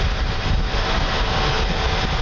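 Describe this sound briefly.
Airbus A320-family airliner taxiing, its jet engines at idle with a faint steady whine, under heavy wind rumble on the microphone.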